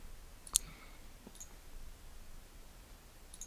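A single computer mouse click about half a second in, with a few fainter ticks after it, against near silence.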